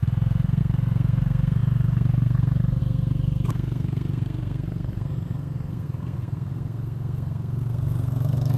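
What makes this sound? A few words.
motorcycle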